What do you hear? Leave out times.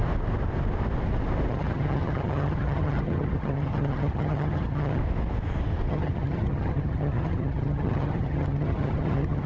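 Wind buffeting the microphone of a camera on a moving motorcycle, a steady low rush mixed with the motorcycle's engine and road noise.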